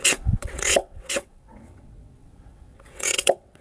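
Plastic trigger-operated robot claw being worked, its jaws opening and closing with short rasping, ratchet-like clicks. The clicks come in two bursts, one in the first second and a half and another near the end.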